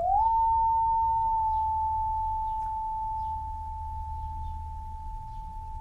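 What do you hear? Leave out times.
Pure sine tone from a Max/MSP cycle~ oscillator.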